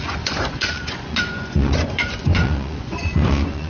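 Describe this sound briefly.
Steel brick trowel tapping hollow clay bricks down into their mortar bed: a quick series of sharp metallic taps, several ringing briefly.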